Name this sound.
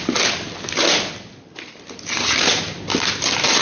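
paper wrapping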